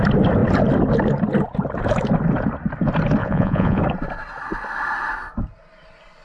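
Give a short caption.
Scuba diver breathing through a regulator underwater: a long rush of exhaled bubbles.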